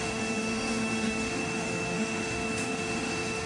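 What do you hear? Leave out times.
Hands handling model-building materials, a tuft of fibre smoke material and a plastic glue bottle.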